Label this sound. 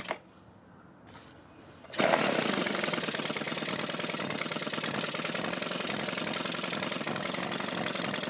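leaf blower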